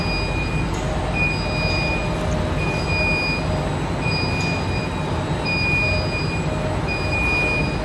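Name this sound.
mobile conveyor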